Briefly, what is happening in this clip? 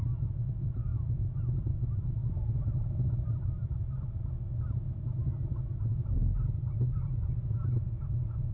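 A steady low rumble of wind on an outdoor microphone.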